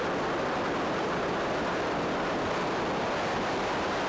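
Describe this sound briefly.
Steady rushing wind and road noise on the microphone of a camera mounted on a moving Qulbix Raptor electric bike, with no speech and no distinct engine note.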